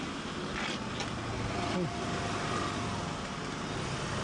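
Steady street traffic noise, with a couple of sharp clicks about a second in and a short falling cry about two seconds in.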